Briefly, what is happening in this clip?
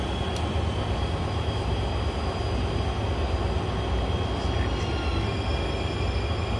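San Diego Trolley light-rail cars moving past close by.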